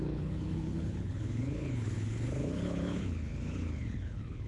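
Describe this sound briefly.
Large adventure motorcycle engine, heard close from the rider's own bike, revving up and down repeatedly while riding a dirt track.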